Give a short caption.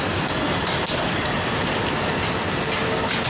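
Steady barn background noise with scattered sharp clicks and knocks from Holstein cows' hooves on the concrete alley of a freestall barn.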